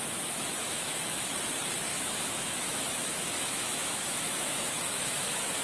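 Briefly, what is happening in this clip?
Benne Hole Falls in heavy flow, heard close up: a loud, steady rush of falling white water that never lets up.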